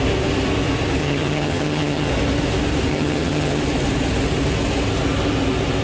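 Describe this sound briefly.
Helicopter engine and rotor running steadily, heard from inside the cabin in flight: an unchanging loud drone with several low, steady hums.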